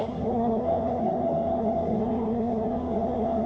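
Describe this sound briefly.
ATV engine running steadily while riding a dirt trail.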